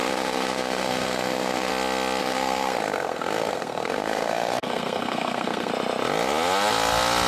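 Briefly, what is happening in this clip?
Homelite C7 80cc two-stroke chainsaw engine running on a dynamometer: blipped up and down a few times.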